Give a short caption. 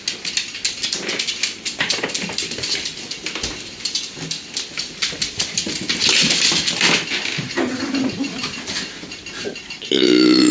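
A papillon and a Shetland sheepdog playing: quick clicks and scrabbling of claws on a hard floor.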